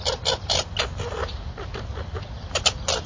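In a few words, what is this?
animal calls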